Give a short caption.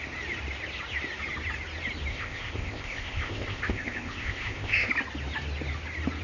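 A flock of young broiler chickens calling continuously, many short high calls overlapping.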